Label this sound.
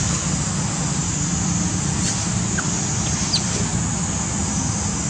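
ambient noise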